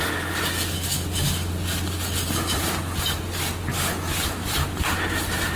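Cloth wiping back and forth over a dusty perforated keyboard plate, faint repeated rubbing strokes, with one sharper tick about four and a half seconds in.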